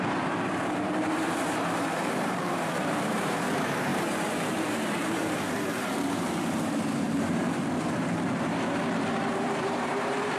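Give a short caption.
A field of late model stock car V8 engines running together as the cars circle the oval.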